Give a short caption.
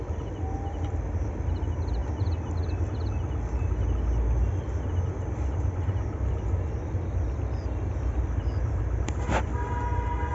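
Night-time rural ambience: insects chirping in short, rapid pulse trains over a steady low rumble.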